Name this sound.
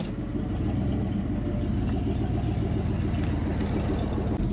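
truck engine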